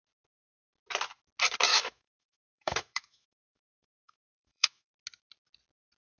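Handling noise from a plastic Trodat Printy Dater 4810 date stamp being turned over in the hands: two short scraping rustles about a second in, then a few light, scattered clicks.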